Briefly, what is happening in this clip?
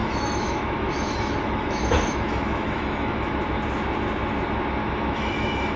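Mercedes-Benz Conecto NGT city bus's M 936 G natural-gas engine and cooling fan running with a noisy, steady drone and a constant whine, heard from inside the cabin.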